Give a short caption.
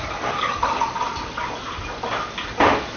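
Cold water pouring from a plastic filter pitcher into a drinking glass, splashing as the glass fills. Two brief knocks follow later on.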